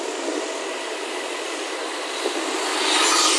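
Traffic noise from a near-empty street: a steady hiss of passing scooters and cars, growing louder about three seconds in as a vehicle comes closer.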